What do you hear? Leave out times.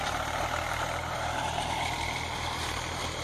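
Diesel tractor engine running steadily under load as it pulls a Jadhao Layland rotavator (rotary tiller), with the blades churning through dry soil.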